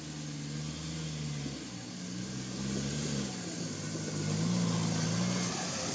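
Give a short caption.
Mahindra Thar 4x4 engine revving under off-road load.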